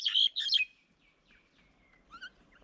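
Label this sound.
myna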